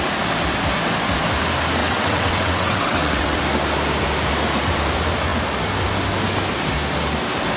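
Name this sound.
stream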